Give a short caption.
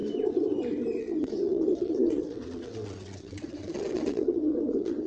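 A flock of Pakistani domestic pigeons cooing, many low voices overlapping into one continuous chorus, with a few faint sharp clicks.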